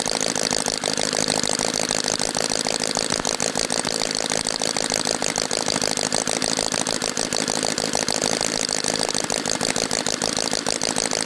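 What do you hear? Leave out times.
A 25cc horizontally opposed four-stroke model engine (L C Mason's Mastiff) running steadily, a fast, even stream of firing pulses.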